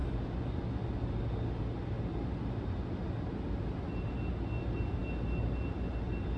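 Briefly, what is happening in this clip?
Interior running noise of a Washington Metro 7000-series railcar in motion: a steady rumble and hum.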